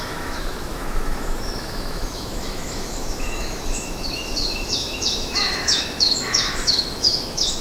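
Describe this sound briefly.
Spring birdsong.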